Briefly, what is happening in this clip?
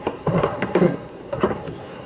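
Air-intake duct being worked loose and pulled out of an engine bay by hand: irregular knocks, clatters and scrapes of the duct against surrounding plastic parts.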